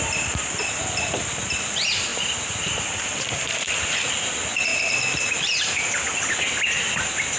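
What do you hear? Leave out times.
Rural daytime ambience: a steady high-pitched insect drone.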